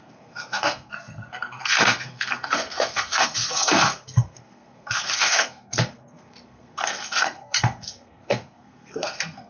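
Packs of hockey trading cards and their cardboard hobby box being handled: irregular crinkling and rustling of the plastic pack wrappers, with sharp taps and clicks as the packs are pulled out and stacked.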